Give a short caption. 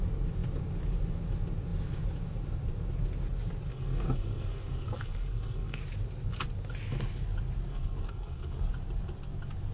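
Steady low rumble of a car's engine and tyres heard from inside the cabin while driving up through a multi-storey car park.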